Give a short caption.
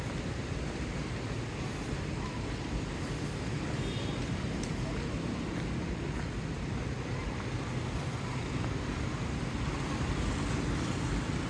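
Steady low outdoor rumble of wind on the microphone mixed with distant traffic.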